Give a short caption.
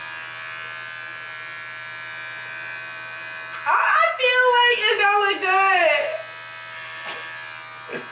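Electric hair clippers running with a steady buzz as they are worked over the hair.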